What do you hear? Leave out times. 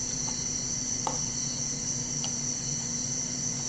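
A steady, high-pitched chorus of crickets, with scattered short peeps from Brahma chicks and a few light ticks.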